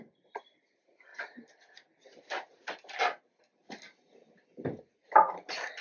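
Irregular rustling and soft knocks of someone getting into a wooden bed and pulling a blanket over themselves, the loudest rustles about five and a half seconds in.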